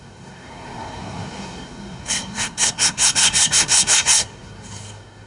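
A hand hacksaw cutting through a white plastic part. Soft, slow rasping gives way to about eleven quick strokes at roughly five a second, which stop about two-thirds of the way through.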